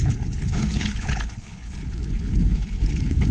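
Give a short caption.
Wind rumbling on a chest-mounted action camera's microphone while an electric mountain bike rides a rough trail. Frequent sharp knocks and rattles come from the tyres and bike going over stones and bumps.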